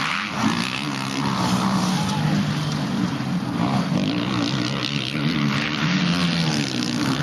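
Motocross bike engines running, their pitch rising and falling repeatedly as the throttles are opened and closed.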